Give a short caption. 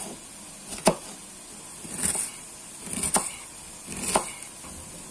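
Kitchen knife chopping on a cutting board.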